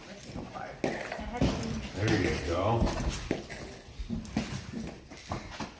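Sneakers knocking and scuffing against the holds and panels of an indoor climbing wall as a child climbs, a few sharp knocks at irregular intervals, with faint voices in the room.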